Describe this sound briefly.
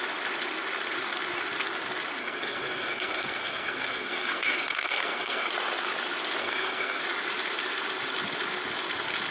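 Steady outdoor background noise.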